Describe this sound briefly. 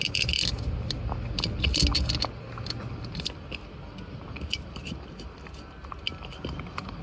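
A cat crunching dry kibble, eating from a glass bowl. Sharp crunches come in irregular bursts of chewing with short pauses between them.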